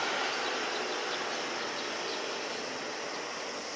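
Distant jet airliner noise slowly fading away, a steady rushing sound without a clear pitch.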